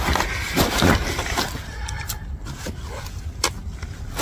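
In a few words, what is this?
carp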